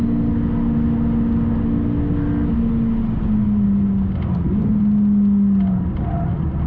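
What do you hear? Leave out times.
McLaren 570S's twin-turbo V8 heard from inside the cabin, running hard on track over steady road noise.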